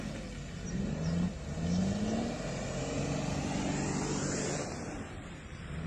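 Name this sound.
SUV engine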